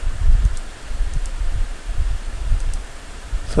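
A few faint computer mouse clicks over a low, steady rumble, as drop-down menus are opened in the software. A man starts speaking right at the end.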